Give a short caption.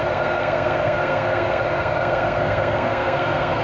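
Steady hum of an electric motor-driven honey pump running.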